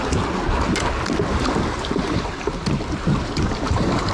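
Wind on the microphone and water against a kayak, with scattered small knocks and clicks at irregular moments.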